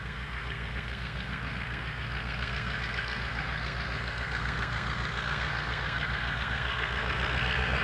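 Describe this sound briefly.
EMD MRS-1 diesel locomotive running as it approaches, its engine drone growing steadily louder.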